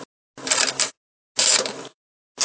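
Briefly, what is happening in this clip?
Wing screw of a screen-frame clamp being turned down onto an aluminium screen frame.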